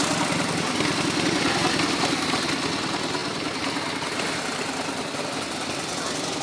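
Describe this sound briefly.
Antique Harley-Davidson motorcycle engines running, with crowd chatter.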